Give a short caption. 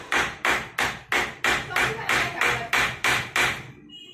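A hammer strikes rivets on an AP fan motor's end cover, with the rivets backed on a chisel set in a wooden block.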